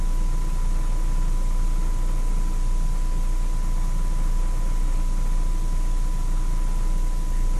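A steady low hum with a hiss over it and a thin, constant high whine, unchanging, with no knocks or other events.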